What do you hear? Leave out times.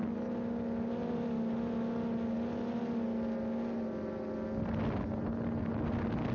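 Drone motors and propellers buzzing steadily, heard close from the aircraft itself, the pitch shifting slightly as it manoeuvres.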